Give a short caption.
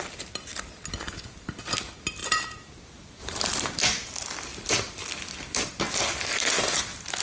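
Hands kneading, squeezing and stretching a large glossy slime mixed with beads and glitter, giving an irregular run of sticky crackles, clicks and squishes.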